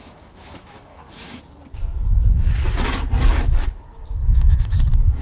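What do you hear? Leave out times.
Rubbing and scraping on carpet as a person on hands and knees marks around a flat board laid on it.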